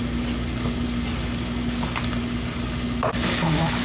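Sliced carrots sizzling in olive oil in a stainless steel pot, with a few faint ticks as pepper is shaken over them and a steady low hum underneath. About three seconds in, a wooden spoon knocks sharply against the pot and starts stirring, and the sizzle gets louder.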